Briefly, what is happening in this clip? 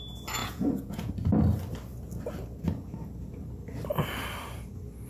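Handling noises from a tomahawk and its stiff nylon sheath on a wooden table: a few scattered knocks.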